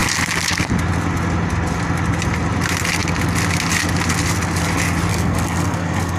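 Rustling and crinkling of a padded jacket and of paper documents being searched through close to the microphone, in a few short bursts, over a steady low hum.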